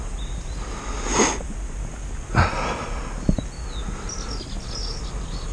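Outdoor morning ambience with a steady low rumble. Two short breathy noises like sniffs come about one and a half seconds in and again near three seconds, followed by a click. Near the end there is a run of quick, high bird chirps.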